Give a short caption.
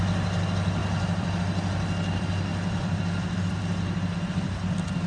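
John Deere 8850 tractor's V8 diesel engine running steadily under load while pulling a 10-furrow mouldboard plough. It grows louder as the tractor draws near.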